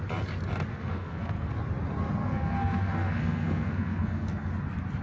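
Heavy diesel truck engine running at idle, a steady low hum; a broader rushing noise swells in the middle and eases off.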